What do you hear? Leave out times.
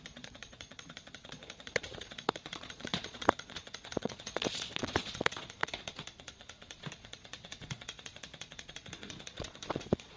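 Small Stirling-engine tank model running: its two-cylinder metal engine, linkage and gearing make a rapid, steady ticking clatter in the acrylic chassis, with a few louder knocks along the way.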